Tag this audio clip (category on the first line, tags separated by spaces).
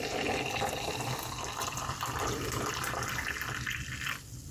Sound effects > Objects / House appliances
coffee foley mug Phone-recording pour